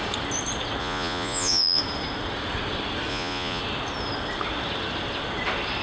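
Bird calls over a steady faint outdoor hiss: a few short high chirps, then a louder downward-sliding whistle about one and a half seconds in, and a fainter falling note a couple of seconds later.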